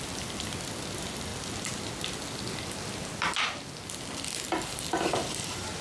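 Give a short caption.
Steamed rice-flour kozhukkattai balls frying gently in ghee in a nonstick pan, a faint steady sizzle.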